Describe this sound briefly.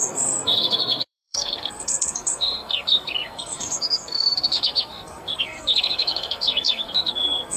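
European robins singing: a near-continuous run of short, high, varied phrases.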